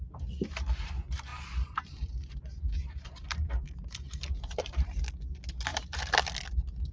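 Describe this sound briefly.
Foil wrappers of 2020 Panini Mosaic football card packs crinkling and tearing as they are handled and ripped open. The sound comes in irregular bursts with a few sharp clicks.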